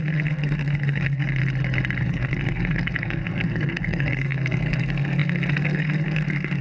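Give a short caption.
Kart cross buggy's engine running steadily under way, heard from on board the moving buggy.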